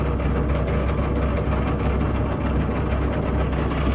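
Narrowboat's diesel engine running steadily while the boat is under way, an even low sound with no change.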